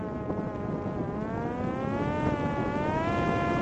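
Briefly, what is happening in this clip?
Parrot Disco fixed-wing drone's electric motor and pusher propeller whining in flight, over wind rush. The pitch rises and falls with the throttle, drops a few times.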